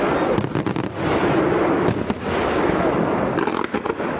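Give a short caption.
Aerial fireworks display firing shells in rapid succession: a dense, continuous barrage of bursts with many sharp reports overlapping one another.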